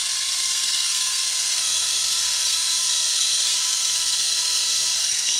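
Cordless drill running at a steady speed with a 5/8-inch bit, boring a tunnel into the back of an artificial plastic duck head, with an even whine throughout.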